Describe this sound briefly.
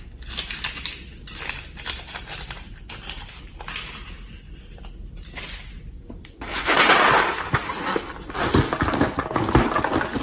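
Small clicks and rubbery handling of slime-filled balloons.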